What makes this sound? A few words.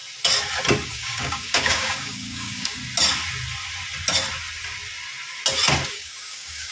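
wok stirring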